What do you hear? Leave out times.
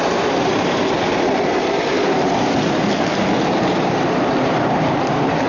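Dirt-track race trucks' engines running at racing speed around the oval, several engines overlapping in a steady, loud drone.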